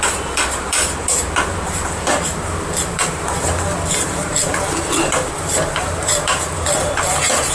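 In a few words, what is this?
spoon in pan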